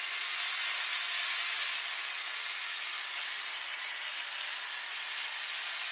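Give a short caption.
Dental high-volume suction running in a patient's open mouth.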